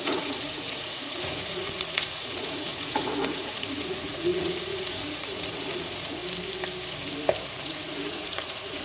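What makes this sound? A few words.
frying onions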